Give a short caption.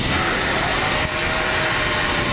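Loud, steady mechanical rumble and rush of a commercial fishing trawler's engines and deck machinery.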